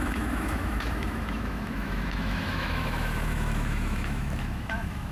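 Street traffic noise, a steady low rumble from road vehicles, with a few light, irregular footsteps on the pavement.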